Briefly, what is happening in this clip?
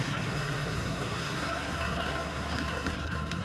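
Street traffic passing close by.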